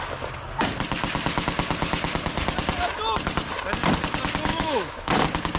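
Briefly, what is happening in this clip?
Gunfire in a firefight: a couple of single shots.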